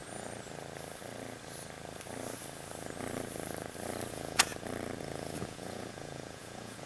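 Tabby kitten purring softly and steadily, close by. A single sharp click about four seconds in.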